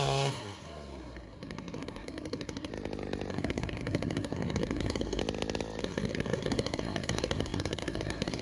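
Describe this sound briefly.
A 62cc two-stroke earth auger engine held at high revs while the auger bores into soil.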